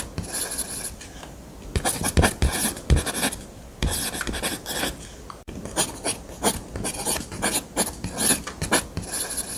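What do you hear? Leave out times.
Ballpoint pen drawing on paper.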